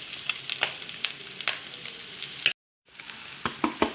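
Chicken, cabbage and carrot sizzling in a kadai as cooked rice is tipped in from a steel colander, with scattered sharp clicks and taps, thicker near the end. The sound drops out briefly a little before three seconds in.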